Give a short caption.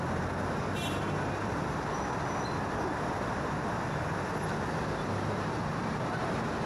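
Steady road traffic noise from motorcycles and scooters running close by.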